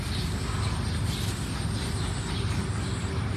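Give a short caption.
Rural outdoor ambience: a steady low rumble under a thin, high insect trill that comes and goes.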